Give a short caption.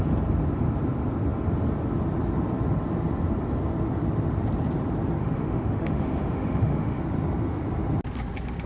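Road and engine noise heard inside a moving car's cabin.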